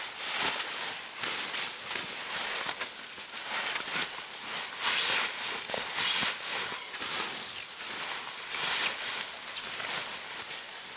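A puffy sleeping bag's shell fabric rustling and swishing in irregular bursts as it is folded and pressed into a bundle by hand.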